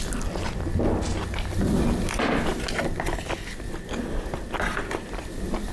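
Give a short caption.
Close-miked eating: crunchy bites into a raw green chilli and puri, and chewing of puri dipped in mutton curry, with many irregular sharp wet mouth clicks.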